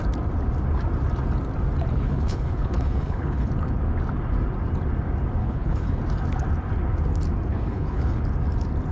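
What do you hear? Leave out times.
Steady low rumble of wind on the microphone over water lapping against shore rocks, with a few light clicks as gloved hands handle a small fish on a lure.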